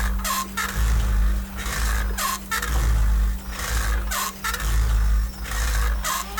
Rue Jean Jaurès, Haspres, France - Haspres - Département du Nord église St Hugues et St Achere - volée cloche Aîgüe.
Haspres - Département du Nord
église St Hugues et St Achere
volée cloche Aîgüe.
Hauts-de-France, France métropolitaine, France, 19 April 2021